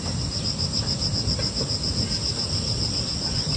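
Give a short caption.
Insects chirring in a steady, high-pitched chorus.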